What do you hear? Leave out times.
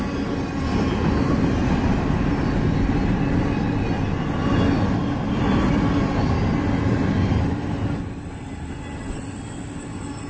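Container cars of a fast intermodal freight train rolling past, a steady rumble of steel wheels on the rails.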